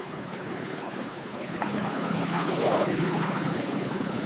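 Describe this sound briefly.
Motor vehicles passing on a nearby road.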